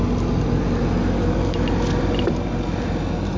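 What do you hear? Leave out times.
Small river boat's engine running steadily, with a few short sharp knocks over it.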